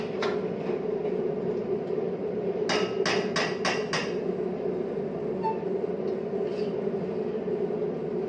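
A cooking spoon tapped about five times in quick succession against the rim of a stainless-steel pot of rice and water, about two and a half seconds in, over a steady low kitchen hum.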